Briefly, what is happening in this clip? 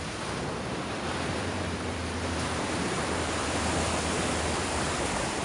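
A 4x4 driving through a deep, muddy water crossing: water sloshing and splashing over the engine running underneath, growing louder as it comes closer.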